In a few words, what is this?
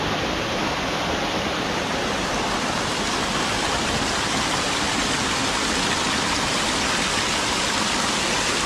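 waterfall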